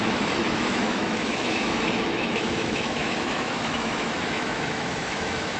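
Steady mechanical running noise from factory machinery, easing slightly near the end.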